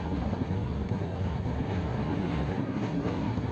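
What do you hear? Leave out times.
Running noise of a passenger train's LHB coaches on the move: steady rumble of wheels on rails.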